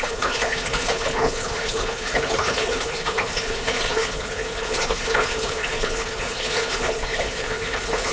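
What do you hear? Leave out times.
Gorenje WA 65205 washing machine heard from inside its stainless steel drum during a wash: steady running water over a steady hum.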